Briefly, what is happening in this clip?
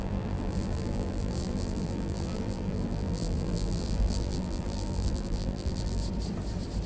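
A train running: a steady low rumble.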